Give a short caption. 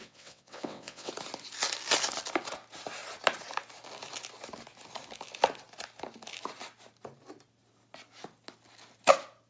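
Corrugated cardboard mailer being slit open with a flat metal blade and torn by hand: scraping, rustling and tearing of the cardboard.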